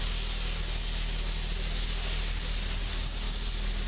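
Steady running noise of a moving steam-hauled passenger train, heard from an open coach window: a constant low rumble under a rush of wind.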